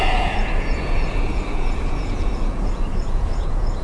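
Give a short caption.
Open-air ambience: a steady low rush of outdoor noise with faint small-bird chirps scattered through it.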